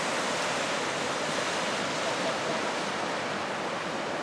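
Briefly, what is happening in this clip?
Sea surf washing against the shore, a steady even hiss.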